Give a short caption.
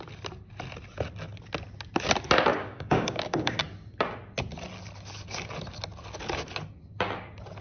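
AA lithium batteries being handled in the plastic battery compartment of a Google Nest Protect smoke alarm: irregular clicks, taps and small knocks of metal cells against plastic, with a few louder stretches of handling.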